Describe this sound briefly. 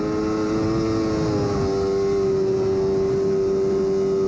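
ATV engine running at riding speed.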